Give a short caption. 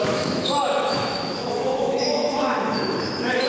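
Basketball game in a gym: a ball bouncing on the hardwood floor amid players' indistinct calls and shouts, echoing in the large hall.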